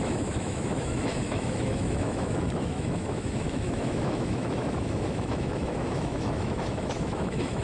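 Express passenger train running at speed, heard from an open window of a coach: a steady rumble of steel wheels on the rails, with a few sharper clicks near the end.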